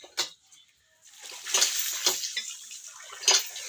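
Running water splashing onto raw chicken pieces in a plastic colander as they are rinsed, starting about one and a half seconds in, with louder splashes now and then. Two short knocks come just before it.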